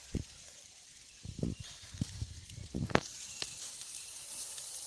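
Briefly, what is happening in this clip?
Meat skewers sizzling in a wire grill basket over hot charcoal embers, a steady hiss with crackles and pops at irregular moments.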